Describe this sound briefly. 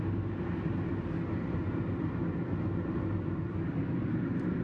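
A car driving at highway speed, heard from inside the cabin.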